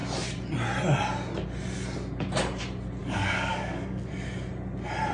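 A man breathing hard after a hard exercise set, several heavy breaths a second or so apart, over a faint steady hum.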